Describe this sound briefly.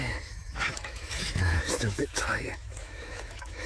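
Hand fork scraping and prising through soil and roots around a buried pot, with scattered sharp scrapes and clinks as the metal tines catch on the pottery and stones.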